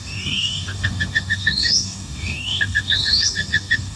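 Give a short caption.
Bird calls repeated over and over.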